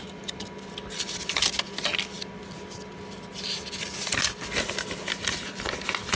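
Paper inserts being handled and slid across a desk: scattered light rustles and taps, with one sharper tap about two-thirds of the way through.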